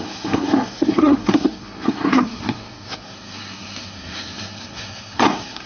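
Live crayfish clicking and scraping their shells and claws against a plastic bucket and against each other: a flurry of short clicks and rustles in the first few seconds, then one sharp click near the end.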